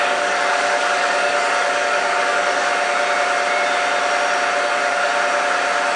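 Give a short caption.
South Bend Model 2VH vertical milling machine running under power, a steady whine made up of several tones.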